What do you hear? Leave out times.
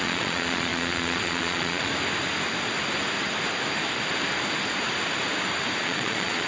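Shallow rocky river rushing through white-water rapids over boulders: a steady, unbroken rush of water.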